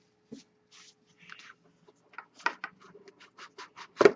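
Cardboard trading card box, a Panini Zenith hockey box, being handled and opened: light scrapes and small taps of cardboard, with one sharper knock about four seconds in.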